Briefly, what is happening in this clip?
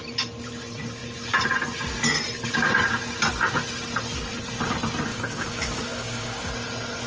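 Water running from a kitchen tap into a stainless steel sink while dishes and utensils are washed, with clinks and clatters in three bursts.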